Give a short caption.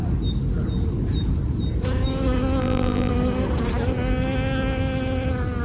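A bee buzzing in flight close to the microphone as it moves among flowers.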